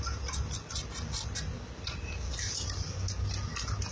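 Kitten suckling from a small milk bottle: its mouth working on the teat makes small irregular clicks, a few a second.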